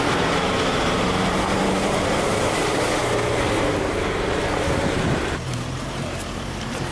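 Off-road 4x4 engines running under load while the vehicles drive through mud and climb a dirt slope. The sound changes abruptly about five seconds in, where one vehicle's engine gives way to another's.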